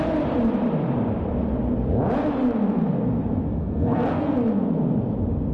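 Kawasaki Z800's inline-four engine revving hard three times inside a road tunnel. Each time the revs climb quickly, then fall away over about a second and a half as the throttle is rolled off.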